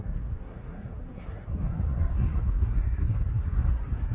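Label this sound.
wind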